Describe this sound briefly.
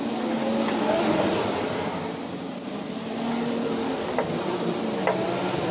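A motor engine running nearby, its pitch rising and falling again and again as it revs up and down.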